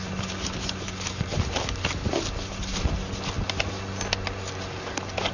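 Scattered light clicks and taps of hands working a plastic star-knob hanger bolt and the metal strip that clamps a poly greenhouse cover to a raised bed's edge, over a steady low hum.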